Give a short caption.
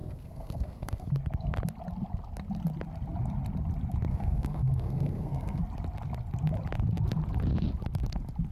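Muffled underwater sound picked up by a camera held under the sea surface: a steady low rumble of moving water with many scattered sharp clicks and crackles.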